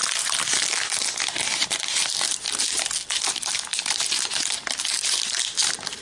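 Pokémon card booster pack's foil wrapper crinkling and crackling as it is handled and opened by hand, in a dense, irregular run of crackles.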